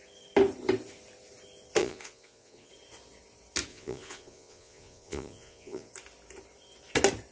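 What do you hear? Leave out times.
Steel kitchen vessels knocking and clinking as thick rice-and-dal batter is handled between a steel bowl and a mixer-grinder jar. The knocks come singly and in pairs with quiet between.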